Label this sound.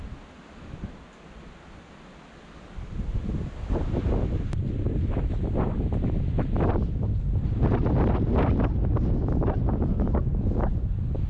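wind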